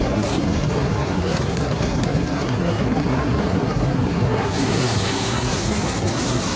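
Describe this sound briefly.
Steady rush of wind across the microphone of a camera on a moving motorcycle, with the motorcycle's engine and road noise underneath.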